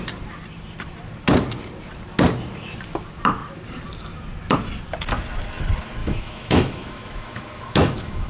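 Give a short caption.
A heavy cleaver chopping goat leg meat and bone on a chopping block.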